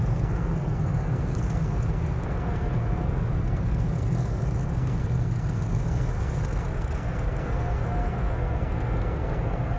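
Automatic car wash equipment running, heard from inside the car: a steady rushing noise over a low rumble.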